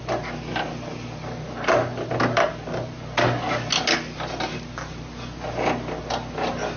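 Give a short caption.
Scattered faint clicks and rustles of hands plugging SATA data and power cable connectors onto an SSD and moving the cables about inside a desktop computer case.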